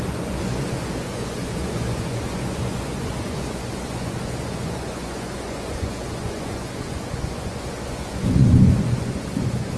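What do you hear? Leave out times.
Heavy rain pouring steadily on a screened porch enclosure and the foliage around it, a dense, even hiss.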